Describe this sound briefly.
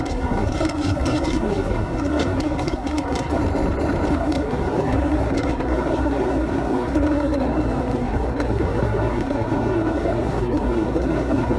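Steady rolling noise of a Max II 6x6 amphibious ATV being flat-towed on a paved road.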